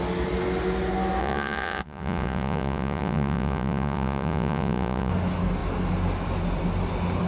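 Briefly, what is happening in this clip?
Steady city traffic noise with a vehicle accelerating.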